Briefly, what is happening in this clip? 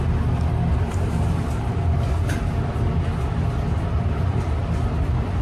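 Steady low rumble of a high-speed Westinghouse traction elevator cab, modernized by Schindler, travelling upward, with a faint steady whine.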